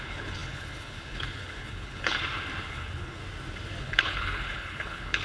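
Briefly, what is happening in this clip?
Ice hockey practice sounds in an echoing rink: a string of irregular sharp knocks from sticks hitting pucks, with skate blades scraping the ice, over a steady low rumble.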